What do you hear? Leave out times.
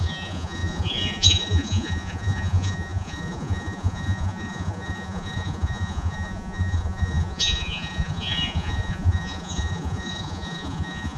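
A car's warning chime beeps rapidly and steadily while the doors stand open.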